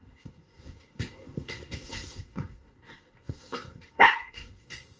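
Dogs barking in rough play between a Miniature Pinscher and an American Bulldog: a string of short, sharp barks, the loudest about four seconds in, with quieter scuffling noise between them.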